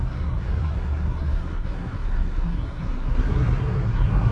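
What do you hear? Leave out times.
Low, steady rumble of street traffic.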